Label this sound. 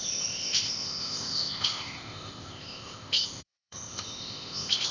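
birds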